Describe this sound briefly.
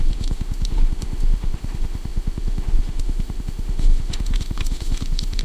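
Wind buffeting the camera microphone as a continuous low, fluttering rumble.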